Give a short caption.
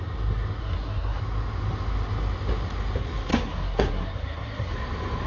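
A diesel multiple unit in EMR Regional livery rolls past on the rails.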